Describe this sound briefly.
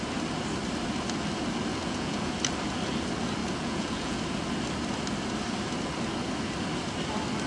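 Steady engine and airflow roar inside the cabin of an Airbus A320 climbing out after takeoff, an even low rumble that holds constant throughout.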